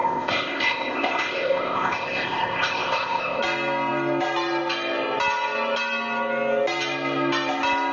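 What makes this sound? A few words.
church bell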